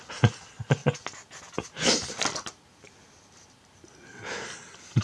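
Paper desk calendar being handled and a page turned: a few light clicks and taps, then a short rustle about two seconds in. A soft breath or sniff follows near the end.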